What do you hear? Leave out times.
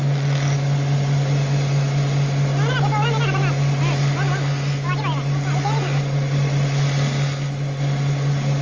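A belt grinder runs with a steady motor hum while a steel knife blade is ground against the abrasive belt over its contact wheel. The grinding noise swells and eases many times as the blade is pressed on and lifted off.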